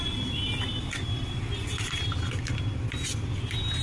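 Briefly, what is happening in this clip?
Metal spoon scraping and clicking against a steel kadai and a plastic lunch box as fried rice is served, over a steady low hum.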